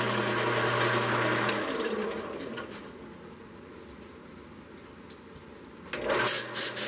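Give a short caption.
Wood lathe running while 220-grit sandpaper rubs on the spinning wooden tankard blank.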